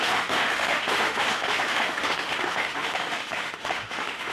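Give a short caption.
Audience applauding.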